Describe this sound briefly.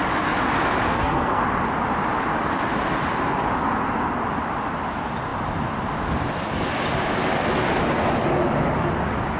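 Boeing 737 jet airliner passing low on landing approach, with a steady jet rumble.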